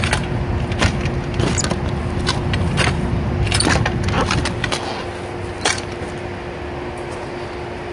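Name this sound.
post-hole digger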